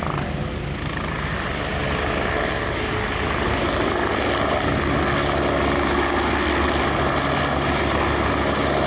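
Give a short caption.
Agusta A109E Power twin-turbine helicopter on approach and coming in to land.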